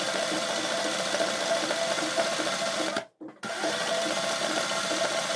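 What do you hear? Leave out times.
Sewing machine running steadily as it stitches freehand satin-stitch embroidery into cloth.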